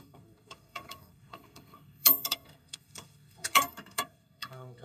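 Metal tools clicking and clinking against the differential cover bolts as a spanner loosens them: scattered sharp ticks, the loudest two about two seconds and nearly four seconds in.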